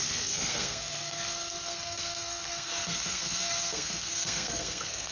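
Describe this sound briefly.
Chicken pieces sizzling in hot ghee in a metal karahi while a spatula stirs them through ground spices.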